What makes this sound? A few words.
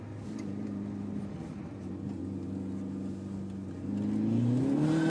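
car engine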